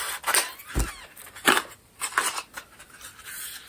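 Scissors snipping open a black cardboard perfume-sample sleeve: a few short, sharp snips, with a dull knock about a second in.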